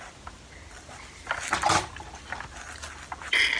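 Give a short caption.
Handling noises from a Kirby Heritage 2 upright vacuum while an attachment is forced onto its nozzle: scattered clicks, clunks and rustles.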